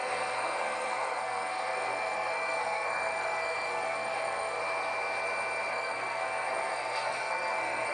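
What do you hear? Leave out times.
HO scale model freight train running by on the layout: a steady mechanical running noise with a high whine from the locomotive motors and wheels on the track.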